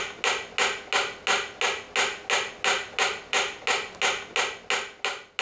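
Mechanical pyramid metronome ticking at a quick steady beat of about three ticks a second, the ticks growing fainter near the end.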